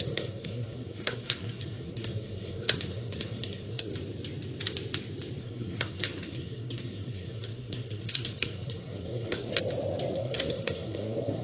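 Wood fire crackling with irregular sharp pops, over a low steady wind that grows louder near the end.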